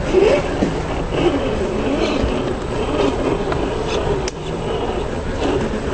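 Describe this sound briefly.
A scale RC crawler's small electric motor and gears whining, the pitch wavering up and down with the throttle, with scraping and ticks from the truck working over rock.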